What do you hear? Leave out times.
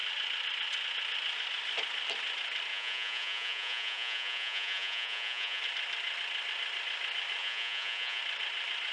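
Farm tractor engine running steadily while working a front-end loader that lifts a chained log, with a couple of faint clunks.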